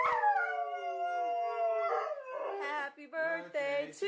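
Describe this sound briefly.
Rottweiler-type dog howling.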